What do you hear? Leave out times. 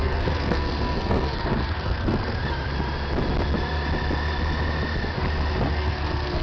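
Motorcycle engine running steadily on a downhill ride, under a loud rush of riding noise.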